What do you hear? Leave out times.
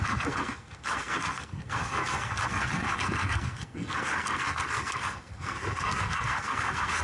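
Plastic gold pan being shaken under water with a load of river gravel and sand.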